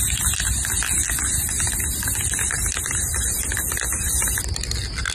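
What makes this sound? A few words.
spray can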